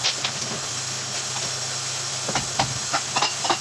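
Scattered light knocks and clicks from someone handling things at a kitchen pantry and its door, a single one early and a quick run of them in the last second and a half, over a steady hiss and low hum.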